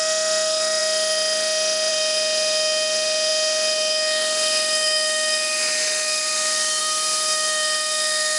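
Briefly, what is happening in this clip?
Electric motor and propeller of a Seawind RC flying boat running at steady full power on a ground run-up, a loud, steady whine. Its pitch falls slowly as the LiPo pack's voltage sags under the load.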